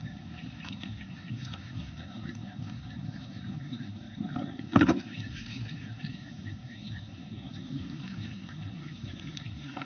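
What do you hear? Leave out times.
Hands splashing and groping in a shallow muddy puddle while catching fish by hand, over a steady low rumble.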